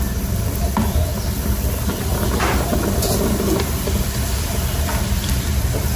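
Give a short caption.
A pot of crab broth simmering on the stove with a steady low rush, while the floating crab curds are gently skimmed off. A ladle clinks against the pot a few times.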